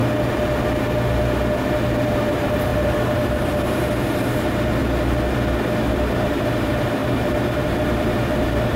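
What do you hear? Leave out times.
Steady background hiss and low hum with one constant mid-pitched tone running through it: room tone.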